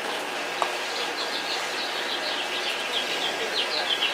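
Small birds chirping in quick runs of short, high chirps that get busier toward the end, over steady room noise, with one sharp tick just under a second in.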